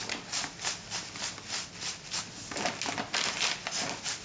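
Kitchen knife blade scraping lightly across a bunch of fresh minari (water dropwort), shaving off loose leaves in quick rasping strokes, about four a second.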